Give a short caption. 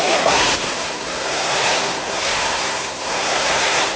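Thomas central vacuum floor nozzle pushed back and forth over a wood-look hard floor. The sound is mostly the nozzle rubbing on the floor, swelling and falling with each stroke, over a soft suction hiss. The suction unit itself stands in a separate utility room, so no vacuum motor is heard.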